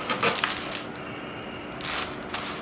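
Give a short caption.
Reed lashing rustling and crackling as it is threaded through the woven reed basket and pulled snug: an irregular scatter of sharp crinkles and clicks. A faint steady hum runs underneath.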